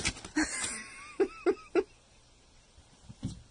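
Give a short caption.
Tabby kitten hissing in short bursts at its own reflection in a mirror.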